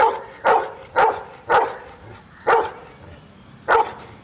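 Golden retriever barking out a count in answer to an arithmetic sum: seven short barks, the first four about half a second apart, then one more after a pause, and two close together near the end.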